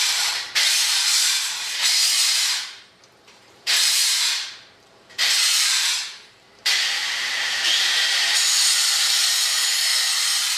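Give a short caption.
Handheld grinder grinding the tack welds on a steel pipe joint, feathering their edges.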